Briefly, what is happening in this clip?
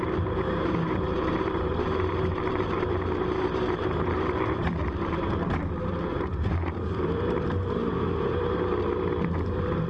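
Jet boat engine running hard at speed.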